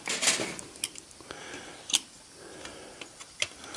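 A few light, separate metal clicks and clinks of pliers and tongs on a hot punched iron bar and the anvil, as a punching slug that has not broken free is worked loose.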